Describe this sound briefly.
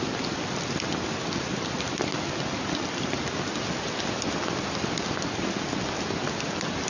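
Wood campfire burning: a soft steady hiss of the flames with scattered, irregular sharp crackles and pops from the logs.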